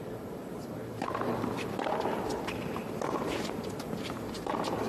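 Tennis ball struck by rackets in a hard-court rally: four sharp hits, the first a serve about a second in, then returns roughly every second.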